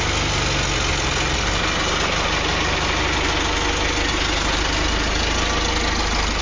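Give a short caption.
A few short knocks and clunks.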